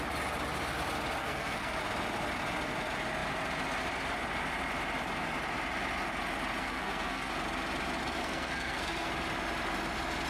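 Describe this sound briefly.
TEM18V diesel shunting locomotive running steadily as it rolls slowly past at close range and moves away.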